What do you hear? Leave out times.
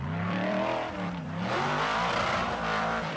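Ultra4 rock-racing car's engine revving hard under load as it climbs through boulders, its pitch rising and falling in several surges.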